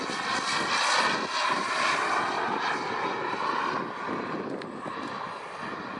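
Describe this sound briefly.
Kingtech K-180G2 turbine of a Design Aviation Diamant RC model jet in flight.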